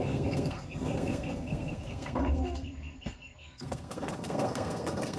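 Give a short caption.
A wooden stick scraping and digging into packed dry soil, loosening dirt in repeated crunchy scrapes.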